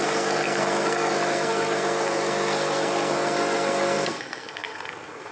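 De'Longhi ECP-series espresso machine's vibratory pump buzzing steadily while pulling an espresso shot, then stopping abruptly with a click about three and a half seconds in.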